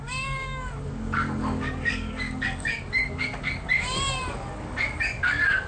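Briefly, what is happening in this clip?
A cat meowing repeatedly in high, rising-and-falling calls, with quick runs of short high chirps between the meows.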